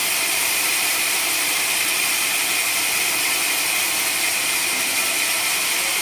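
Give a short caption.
Band sawmill running steadily, its blade cutting lengthwise through a wadang (Pterospermum javanicum) log.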